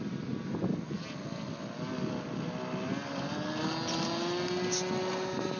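Radio-controlled model plane's motor running up, its pitch rising steadily through the takeoff run. Wind buffets the microphone throughout.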